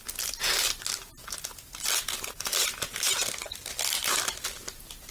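Trading-card pack's plastic wrapper being torn open and crinkled as the cards are pulled out: a run of irregular crackling rustles that die down about a second before the end.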